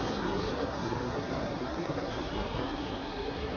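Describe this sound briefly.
Sea waves washing against a rock ledge, with wind buffeting the microphone.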